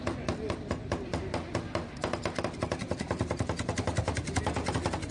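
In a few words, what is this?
spatula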